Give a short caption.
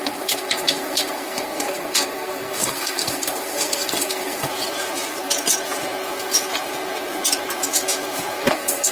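Plastic LEGO Technic pieces clicking irregularly as they are picked from a loose pile and pressed together, over a faint steady hum.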